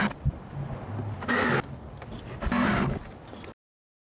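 DeWalt 18V cordless drill driving number eight grabber screws through plywood into a 2x4, in two short bursts. The sound cuts off suddenly near the end.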